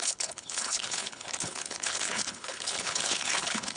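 Clear plastic bag crinkling as a hard drive is handled and slid out of it, a continuous run of irregular crackles.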